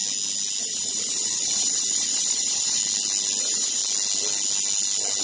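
Coil tattoo machine buzzing steadily while needling skin, cutting in abruptly at the start.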